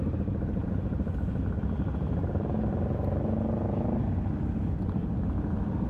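Honda CRF250 Rally's single-cylinder four-stroke engine running steadily at low speed, heard close up, with other motorcycle engines running around it.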